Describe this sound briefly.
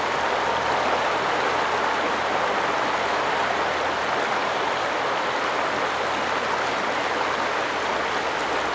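Shallow river flowing over rocks: a steady, even rush of running water.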